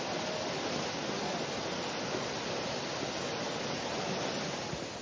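Steady rush of hot spring water pouring off the wooden troughs of the yubatake and splashing into its pool.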